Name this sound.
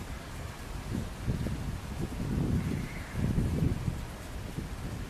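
wind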